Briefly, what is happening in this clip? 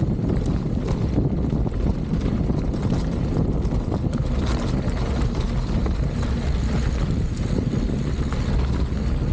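Wind buffeting the camera microphone on a fast mountain-bike descent, a loud steady roar, mixed with the bike's tyres rolling over loose gravel.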